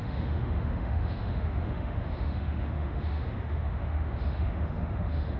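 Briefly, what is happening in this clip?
Steady low rumble with an even hiss of outdoor background noise.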